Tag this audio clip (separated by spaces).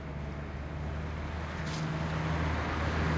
Harbor air field-recording la-rochelle paysage-sonore port the-pontoons-creak vent vent-dans-les-filins voiliers wind